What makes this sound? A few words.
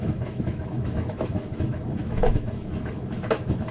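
washing machine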